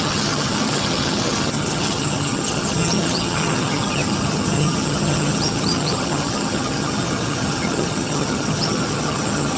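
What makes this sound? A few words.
ambient noise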